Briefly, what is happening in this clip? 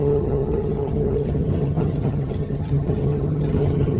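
Keisei Kanamachi Line train running on the rails, heard from inside the front car: a steady low rumble with faint wheel clicks.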